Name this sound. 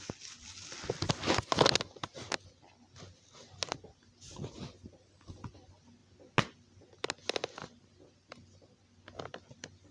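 plastic wrap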